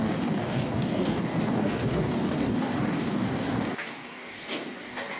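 Loud steady roar of airport apron noise. About four seconds in it cuts off abruptly to a quieter background with a few sharp clicks: footsteps on the aircraft's metal boarding stairs.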